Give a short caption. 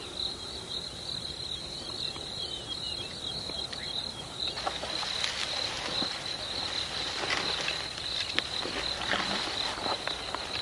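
Insects trilling steadily at one high pitch.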